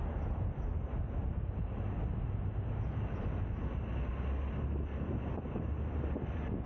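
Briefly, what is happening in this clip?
City driving heard from a camera on the car's roof: a steady low rumble of wind on the microphone mixed with road and traffic noise.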